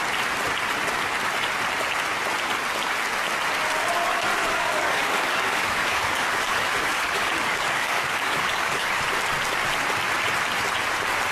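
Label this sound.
audience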